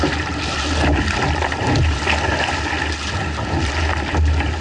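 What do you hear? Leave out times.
Water rushing and splashing around a kayak's hull and paddle blades as it is paddled into oncoming waves, over a steady low rumble.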